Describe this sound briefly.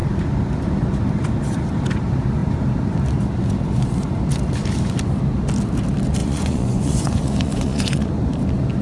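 Steady low cabin noise of an Airbus A330-300 airliner in flight, the rushing of airflow and its Rolls-Royce Trent 700 engines, with a few faint clicks and rustles now and then.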